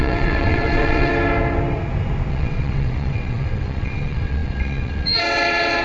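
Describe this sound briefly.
Diesel freight locomotive's horn sounding for a road crossing: a long blast, a short blast.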